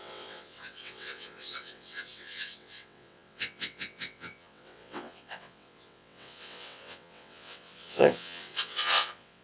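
A plastic spoon scraping and clinking in a tea mug as a tea bag is lifted out of the tea, with a quick run of about six sharp taps about three and a half seconds in and a few more clicks near the end.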